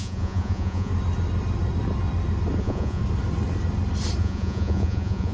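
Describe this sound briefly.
CSX diesel locomotives leading a freight train rumbling steadily past a grade crossing, the locomotives giving way to covered hopper cars.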